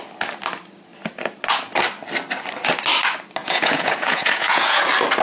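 Stiff clear plastic blister packaging being handled and pried open, giving a run of sharp clicks and crinkles that grows busier in the second half.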